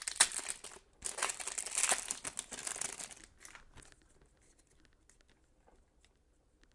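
Trading card pack wrapper being torn open and crinkled for about three and a half seconds, then fainter rustling and clicks as the cards are handled.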